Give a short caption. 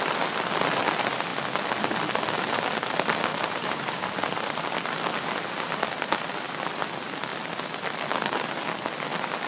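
Steady rain falling in a thunderstorm.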